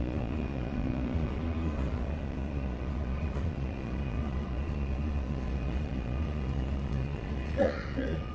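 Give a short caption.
Electric key-cutting machine running steadily with a low hum and a high whine, its cutter working a key blank.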